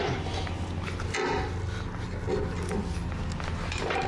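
A few clunks and scrapes of a VW swing axle and brake drum being handled by gloved hands, over a steady low hum.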